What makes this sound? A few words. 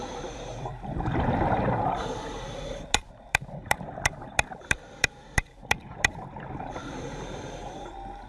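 snorkel breathing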